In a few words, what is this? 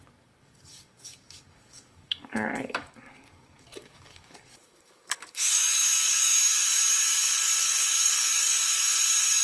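heat gun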